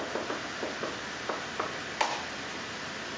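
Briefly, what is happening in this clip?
Steady background hiss of room and recording noise.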